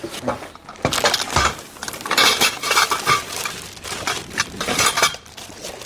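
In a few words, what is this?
sewing machine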